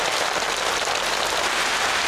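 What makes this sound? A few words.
rain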